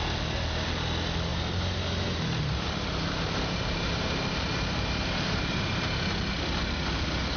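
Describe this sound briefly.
A small vehicle's engine running steadily while under way, heard from on board as a low, even drone, with street traffic noise around it.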